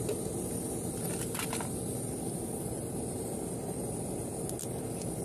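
Central air conditioner's outdoor condensing unit running with a steady low hum, overlaid by a few sharp clicks and knocks of a cordless drill being handled against its metal panel; the loudest knock comes about one and a half seconds in.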